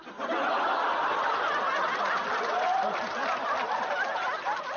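Studio audience laughing, swelling up about half a second in and carrying on steadily.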